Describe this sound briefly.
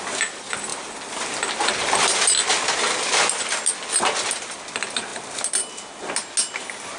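Repeated metal clicks, clinks and scrapes as locking pliers grip and work a hot-fitted pulley down onto an electric motor shaft.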